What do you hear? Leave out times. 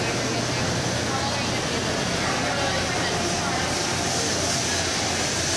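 Sheep bleating.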